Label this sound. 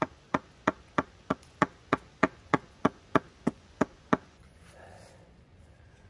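mortar work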